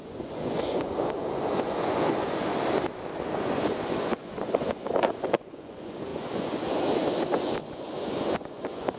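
Black Sea surf washing up a sandy beach, the rush of breaking waves swelling and easing every few seconds, with wind buffeting the microphone.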